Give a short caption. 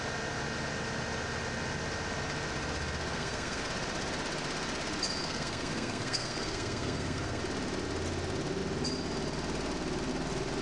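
Electrodynamic shaker test rig running a swept-sine vibration test on a spacecraft structural model: a steady mechanical hum and hiss with several held tones.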